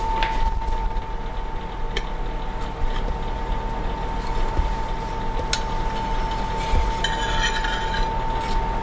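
Plates and utensils clinking and knocking a few times over a steady hum, with a short rattle near the end, as cooked fish is handled onto a plate.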